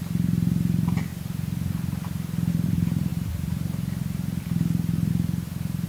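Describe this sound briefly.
Scottish Fold mother cat purring while nursing her newborn kittens.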